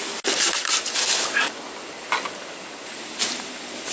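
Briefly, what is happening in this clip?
Wood cracking and snapping.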